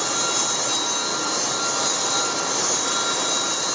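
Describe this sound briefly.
Jet airliner's turbine engines running.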